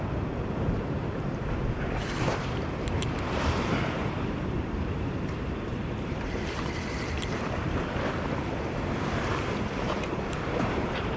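Sea waves washing and breaking against a rocky shore in swells, with wind buffeting the microphone. A few faint clicks sound over the surf.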